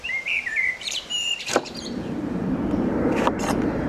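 A small bird chirping in quick twisting notes for the first couple of seconds, with a sharp knock just before the middle as a large kitchen knife cuts through an orange onto a wooden table. From about halfway a steady low rumbling noise swells up and holds.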